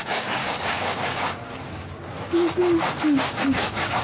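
A stiff plastic scrub brush scrubbing a wet, soapy woven doormat on concrete by hand: quick back-and-forth rasping strokes, about five a second, easing off briefly near the middle before picking up again.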